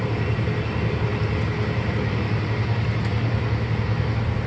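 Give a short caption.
Tram's motor running steadily as it drives along the road, heard from aboard: a low, steady drone with road noise.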